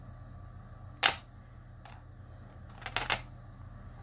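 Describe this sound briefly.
Small metal diamond puzzle clicking and tapping in the hands as its pieces are fitted together, and knocking on a tiled floor as it is set down. About five short, sharp metallic clicks.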